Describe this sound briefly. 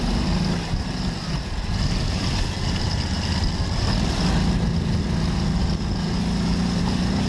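Off-road dune buggy's engine running as it is driven over rough farm tracks and fields.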